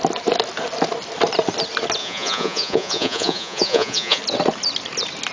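A Labrador retriever gnawing a large raw bone: irregular sharp cracks, clicks and scrapes of teeth on bone, several a second.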